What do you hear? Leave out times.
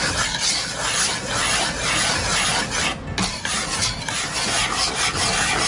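Wire whisk stirring dry flour mix in a plastic mixing bowl: a steady scraping, rasping swish of quick repeated strokes.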